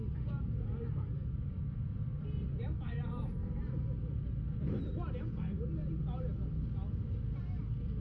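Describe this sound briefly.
Market chatter: voices talking on and off over a steady low rumble.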